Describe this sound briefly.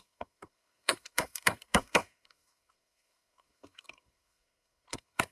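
A blade chopping bamboo poles on a wooden log.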